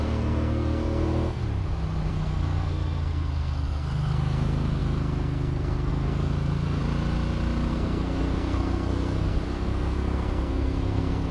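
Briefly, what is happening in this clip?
Ducati Monster motorcycle's L-twin engine running under way, heard from on the bike.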